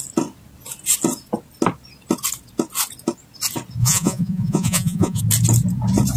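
Small knife cutting the skin off pieces of ripe pineapple held in the hand: faint, irregular crisp clicks, a few a second. A faint low hum comes in about four seconds in.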